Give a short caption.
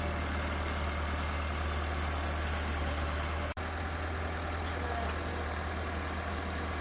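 Case 860 tractor's engine idling steadily, with two very brief dropouts.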